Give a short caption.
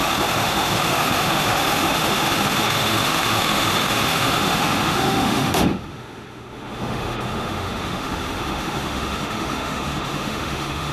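A 2008 Ford F250's 6.4L V8 turbo diesel idling steadily.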